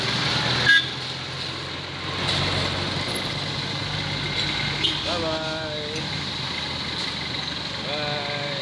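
Street traffic with motorcycle and car engines running and people's voices around, and a sharp loud sound about half a second in.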